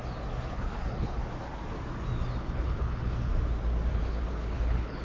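Steady low rumble of wind on the microphone during an open ski-lift ride over the valley, with a few faint, short, high chirps.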